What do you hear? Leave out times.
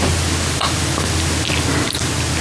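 Newborn baby with the hiccups: a few faint, sharp clicks from the baby's mouth and throat.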